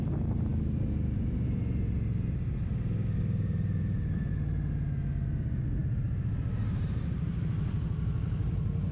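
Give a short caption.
Indian Scout Sixty's liquid-cooled V-twin engine and exhaust running under way, its note rising and falling several times as the bike speeds up and eases off.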